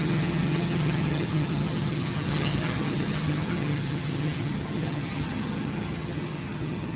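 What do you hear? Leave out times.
Cabin sound of a Mercedes-Benz OC500LE bus under way.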